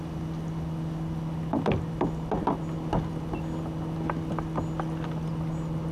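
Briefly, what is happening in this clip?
Steady hum of a small motor driving the fishing kayak.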